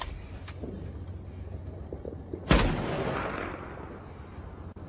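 Movie gunfire: one loud shot about two and a half seconds in, ringing out in a long echo that fades over about two seconds.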